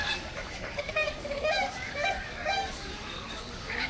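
Flamingos honking: a run of calls about half a second apart through the middle, over a background of other bird calls.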